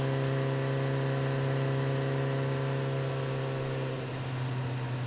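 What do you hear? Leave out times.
Yamaha FZ motorcycle's single-cylinder engine running steadily through its exhaust while riding at low speed.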